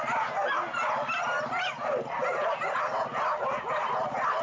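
A pack of boar-hunting dogs yelping and baying together, many overlapping high voices at once without a break.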